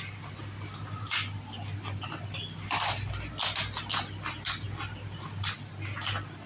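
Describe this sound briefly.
Close-miked eating sounds of yogurt-topped dahi puri and samosa chaat being chewed, with irregular wet mouth clicks and smacks. Now and then a plastic spoon clicks and scrapes against a metal tray as food is scooped up, over a faint steady low hum.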